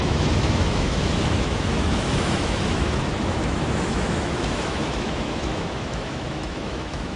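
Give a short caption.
Heavy swell breaking on a rocky shore.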